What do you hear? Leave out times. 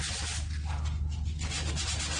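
220-grit sandpaper on a hand sanding block rubbed quickly back and forth over polyester glazing putty on a VW Beetle fender, flatting the filled spot by hand.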